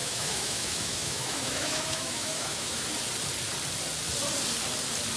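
Ribeye kabobs sizzling on a hot gas grill: a steady, even hiss.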